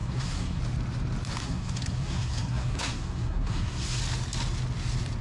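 An engine running steadily with a low, even hum, with scattered crackles and rustles over it.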